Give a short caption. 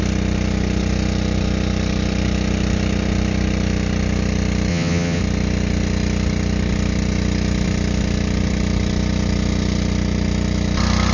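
Small portable gasoline-engine water pump running steadily, pumping water out of a pond.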